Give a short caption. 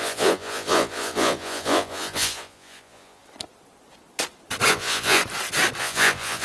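A hand saw cutting through a conifer log in quick, even back-and-forth strokes.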